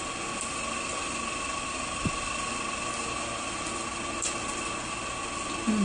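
Steady machine hum with two high, steady whining tones, under people eating: a sharp thump a little over one and a half seconds in, a small click later, and a short hummed voice sound near the end.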